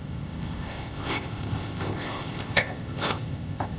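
A few light metal clicks and scrapes as a bolt and Allen socket are worked into the bolt holes of a new fan clutch, the sharpest click a little before three seconds in, over a steady low hum.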